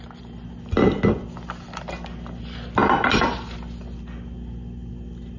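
Clattering and knocking against a ceramic baking dish in two short bursts, about a second in and again about three seconds in, as precooked short ribs are tipped out of a plastic pouch into it.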